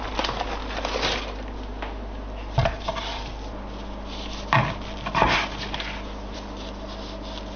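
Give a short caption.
A long slicing knife sawing through smoked brisket and scraping on an end-grain wooden chopping board, in short strokes that come in irregular clusters with pauses between.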